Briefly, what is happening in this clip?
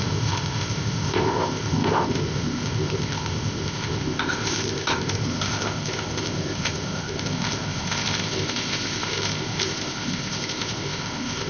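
Egg omelette sizzling gently in a non-stick frying pan, a steady hiss with scattered crackles and pops.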